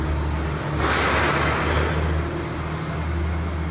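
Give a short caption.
A steady low mechanical hum, like an engine or machine running.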